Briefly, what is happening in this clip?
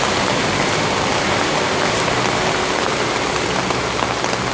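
Steady rain falling, an even hiss with a few single louder drops ticking out of it now and then.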